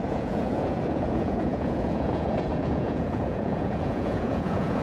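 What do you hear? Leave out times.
Freight train cars rolling past at close range, their steel wheels rumbling and clicking over the rails.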